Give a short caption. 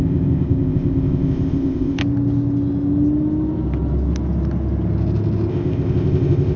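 KiHa 281 diesel express railcar pulling away under power, heard from inside the car: a steady low engine drone whose pitch climbs slowly as the train gathers speed.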